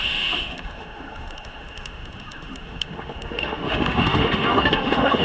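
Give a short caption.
Underwater ambience of a scuba diver breathing through a regulator.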